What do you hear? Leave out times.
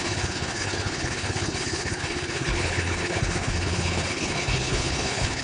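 Wheel Horse garden tractor's engine running steadily and loudly while the tractor drives along.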